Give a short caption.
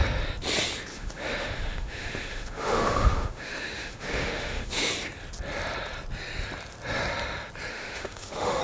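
A man breathing hard and fast, out of breath from climbing a long flight of steps: a steady run of heavy breaths, a few of them sharper and louder.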